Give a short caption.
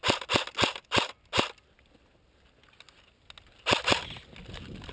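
Electric airsoft AK (CYMA CM.028 AEG) firing single shots on semi-auto.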